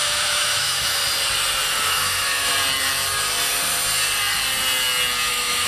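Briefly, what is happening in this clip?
Corded angle grinder with an abrasive cutoff wheel spinning up and cutting a slot into a small metal joiner piece: a steady whine over the grinding noise of the cut.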